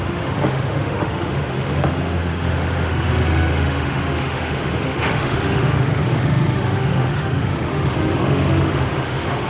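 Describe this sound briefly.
Road traffic running steadily past, with a few sharp clicks and knocks.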